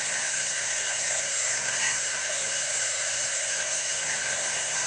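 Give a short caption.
Steady rushing hiss of water moving in an aquarium during a water change.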